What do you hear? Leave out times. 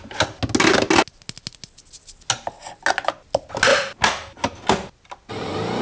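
Handling clicks and clacks of a Nespresso Vertuo capsule coffee machine: the lid lever snapping open, a capsule dropped into the holder, and the lid pressed shut.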